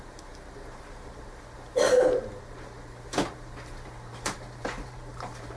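Small handling noises from fly tying at the vise: a short breathy rush about one and a half seconds in, then a few sharp little clicks, over a steady low hum.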